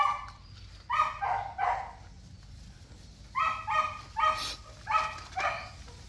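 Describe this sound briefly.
Small puppy yelping and crying in repeated clusters of short, high-pitched yelps, in distress as it is held down.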